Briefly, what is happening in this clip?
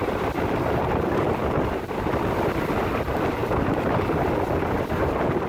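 Wind rushing over the microphone of a Varla Eagle One dual-motor electric scooter as it is ridden flat out in its fastest mode, reaching about 37 mph.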